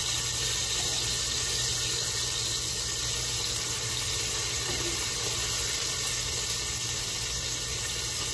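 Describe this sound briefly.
Raw bacon strips sizzling on a hot stovetop griddle pan as they are laid down with tongs: a steady hissing sizzle that grows louder as the first strips go on.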